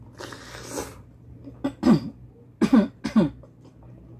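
A person coughing: a long breathy rasp in the throat, then four sharp coughs in quick succession.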